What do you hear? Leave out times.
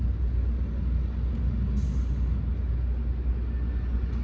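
Diesel engine of a Class 121 railcar running with a steady low rumble.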